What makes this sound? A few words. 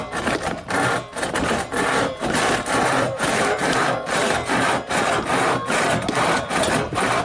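crosscut saw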